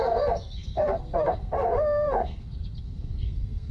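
Barred owl hooting in its 'who cooks for you, who cooks for you-all' rhythm: a run of short rising-and-falling hoots that ends about two and a half seconds in on a long drawn-out note. Faint high chirps sound behind it.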